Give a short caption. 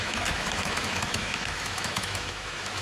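HO-scale model of an E5 series shinkansen running past on KATO Unitrack.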